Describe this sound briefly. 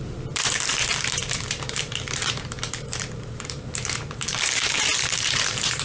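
Plastic candy packaging crinkling and tearing as a bag of chili-coated gummy strings is opened and its clear plastic tray is handled.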